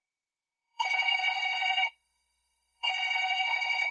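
Telephone ringing twice for an incoming call, each ring about a second long with a fast flutter, the second ring starting two seconds after the first.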